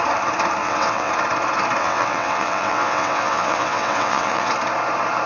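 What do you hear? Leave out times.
Harbor Freight mill-drill-lathe combination machine running under load as its fly cutter takes a facing pass across a metal workpiece. The motor and spindle give a steady machine hum.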